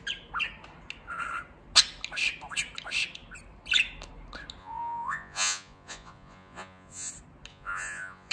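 Budgerigar warbling: a run of short scratchy chirps, clicks and squawks, with a short whistle that rises in pitch about four and a half seconds in and a loud sharp chirp near the end.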